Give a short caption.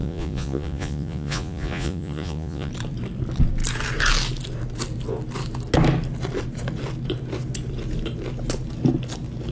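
Close-up biting and chewing of deep-fried samosas: crisp pastry crunching and chewing, irregular throughout, with a few louder bites.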